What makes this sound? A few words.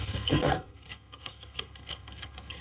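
wrench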